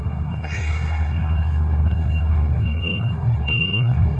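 A short high-pitched beep repeating about every 0.8 seconds, louder in the second half, over a steady low hum, with a brief hiss-like scrape about a second in.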